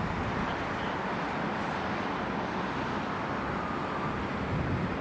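Steady distant jet noise from an Airbus A320-214's two CFM56-5 engines as the airliner rolls out along the runway after touchdown.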